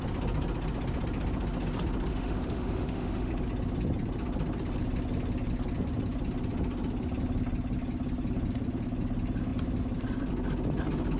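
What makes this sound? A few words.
boat engine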